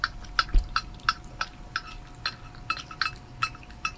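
Cats eating wet food from sachets: a run of small wet clicks and smacks from their chewing and licking, about three or four a second.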